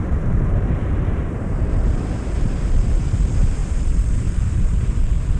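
Wind buffeting the microphone, a steady low rush that swells and eases, over the wash of surf breaking on the beach.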